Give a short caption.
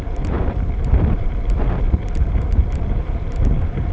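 Wind buffeting the microphone of a bicycle-mounted Cycliq Fly6 rear camera light while riding, a steady deep rumble with frequent small clicks and knocks from the ride over the road.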